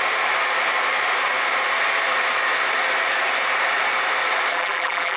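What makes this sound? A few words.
blower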